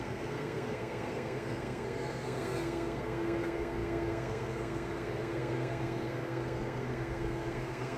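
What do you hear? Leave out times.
Steady mechanical hum: an even drone holding a few constant tones, with no change in pitch.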